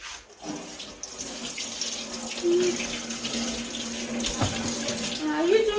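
Kitchen mixer tap turned on about half a second in, water running steadily into a stainless steel sink as tomatoes are rinsed under the stream.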